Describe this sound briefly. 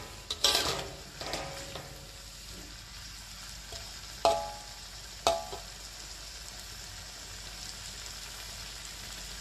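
Metal spatula scraping and knocking against a wok in irregular strokes, with short metallic rings, as a stir-fry of kencur leaves, tempe and anchovies is turned over a steady low sizzle.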